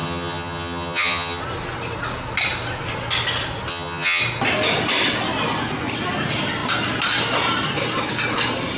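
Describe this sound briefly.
Iron weight plates clinking against a barbell as it is lifted and lowered through a set of bent-over reps.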